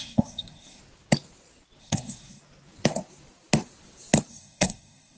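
Computer mouse clicking: about seven sharp, separate clicks, roughly one every two-thirds of a second.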